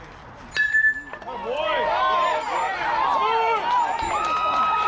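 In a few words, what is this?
baseball bat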